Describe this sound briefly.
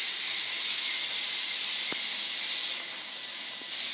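Several small K'NEX electric motors driving plastic gear trains and differentials, a steady high-pitched whir.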